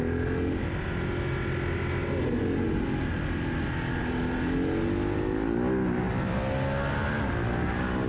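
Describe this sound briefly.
Ducati Hypermotard 950 SP's L-twin engine, remapped and breathing through a Dekat aftermarket exhaust, heard on board while riding.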